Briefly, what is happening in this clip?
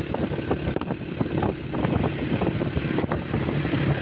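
Motorcycle engine running steadily at riding speed, with heavy wind buffeting the microphone.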